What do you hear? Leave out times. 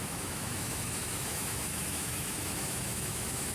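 Steady traffic noise from a busy multi-lane road below.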